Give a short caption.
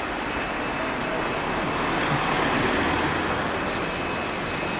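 Urban road traffic: a steady rush of passing vehicles.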